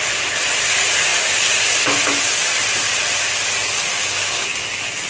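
Vegetable strips sizzling steadily in oil and sauce as they stir-fry in a non-stick kadai, a fairly even hiss that eases a little near the end.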